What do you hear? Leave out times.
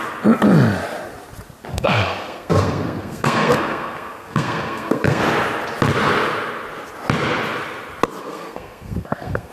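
Basketballs being dribbled on a concrete floor and shot at the hoop.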